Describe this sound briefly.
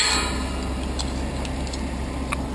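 Metal clinking and light clanks from a climber's harness hardware and hands against a steel lattice tower during the climb.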